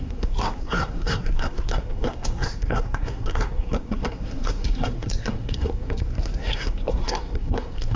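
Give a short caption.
Close-miked eating of sea snails in a spicy sauce: sucking the meat out of the shells and chewing, with a dense run of small sharp clicks and crunchy bites.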